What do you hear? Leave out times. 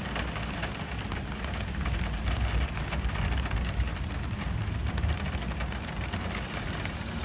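Rain striking a moving car's windscreen, many small drop ticks over the steady low rumble of the car driving on a wet road, heard from inside the cabin.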